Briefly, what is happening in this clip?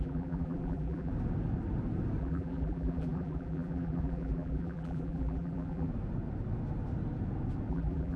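Steady cabin noise of a Boeing 767-300ER airliner at cruise: an unbroken low rush of engine and airflow noise.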